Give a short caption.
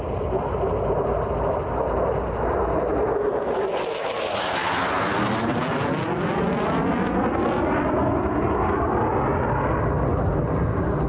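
Military fighter jets flying low overhead.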